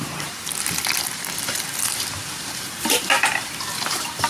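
Wooden spatula stirring flour, egg and chopped green onion into a batter in a stainless steel bowl: soft wet scraping and squishing, with a few sharp knocks of the spatula against the bowl about three seconds in.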